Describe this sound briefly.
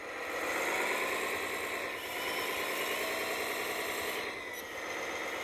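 A 1/14-scale radio-controlled CAT excavator at work.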